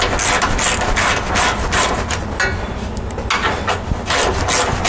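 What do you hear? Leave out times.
Hand ratchet clicking in long runs, with short pauses, as the nuts are backed off the panhard rod bolts on a Toyota Land Cruiser's rear axle. A few louder single knocks stand out.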